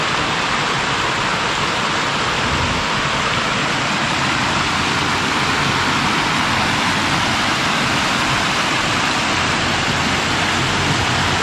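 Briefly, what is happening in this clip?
Steady rushing of a cascading mountain creek and waterfall.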